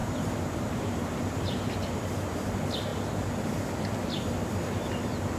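Steady low hum of a 189-series electric train standing at the platform with its onboard equipment running. Short high bird chirps come several times over it.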